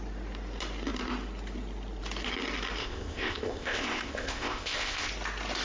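A plastic snack packet crinkling in someone's hands, in short irregular rustles, over a steady low hum.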